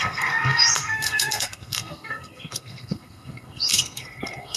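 Sharp metallic clicks from a homemade speargun trigger mechanism's line release being worked by hand to test it: a quick cluster of clicks between one and two seconds in and a louder snap about four seconds in. A chicken calls in the first second or two.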